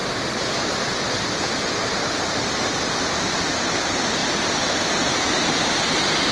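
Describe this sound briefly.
River water rushing and splashing as a steady hiss that grows slowly louder.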